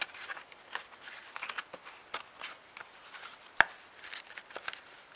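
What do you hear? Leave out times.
Paper die-cut pieces being handled on a table: irregular light rustling and clicking.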